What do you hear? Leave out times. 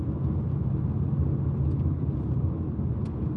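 Steady road noise heard inside a car's cabin at highway speed: tyre and engine drone with a strong low hum.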